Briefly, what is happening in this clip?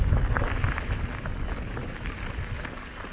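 Mountain bike riding down a trail: low wind rumble on the microphone with scattered rattling clicks from the bike.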